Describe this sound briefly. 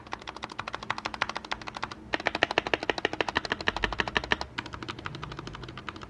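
Stock Keychron K4 mechanical keyboard with Gateron Red linear switches being typed on: a steady, irregular clatter of keystrokes.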